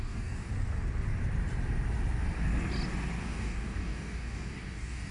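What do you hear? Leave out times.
Street traffic: a vehicle going by.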